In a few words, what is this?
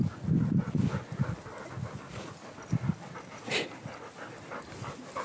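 dog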